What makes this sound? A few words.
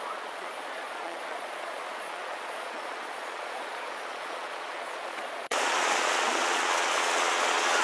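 river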